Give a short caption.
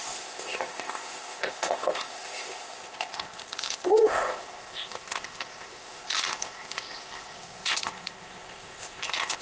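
Irregular clicks, knocks and crunches of hard mussel shells being handled and prised open.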